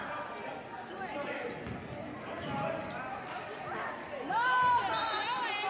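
A basketball bouncing on a hardwood gym floor during a game, under voices in a large echoing gym. A loud, high squeal rises and falls about four and a half seconds in.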